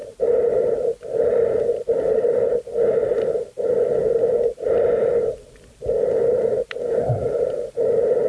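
A swimmer breathing hard and fast through a snorkel, a steady run of short rushing breaths with one longer pause about five and a half seconds in.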